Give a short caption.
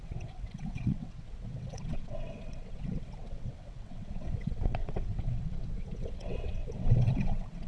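Muffled underwater water noise picked up by a camera in a waterproof housing: irregular low rumbles and swishes of water moving around it as the diver swims.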